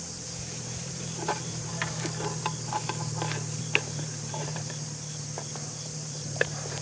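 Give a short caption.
Steady high-pitched insect chorus.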